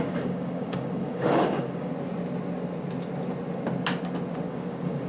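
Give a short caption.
Plastic laptop palm-rest clips clicking and snapping as a small flat metal pry tool is worked along the case seam: scattered sharp clicks.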